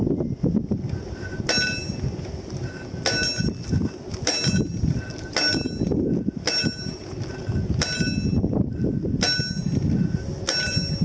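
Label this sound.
crossing bell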